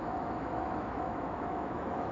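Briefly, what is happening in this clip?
Steady outdoor traffic noise with a steady whine.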